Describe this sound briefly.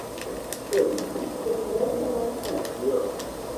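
A dove cooing several times, soft low rolling calls, with faint crinkles of a paper receipt being handled.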